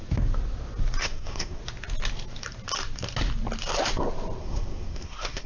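Trading cards being handled by gloved hands: a stack of glossy baseball cards slid, shuffled and flipped. It sounds as an irregular run of soft papery scrapes and rustles, about eight strokes.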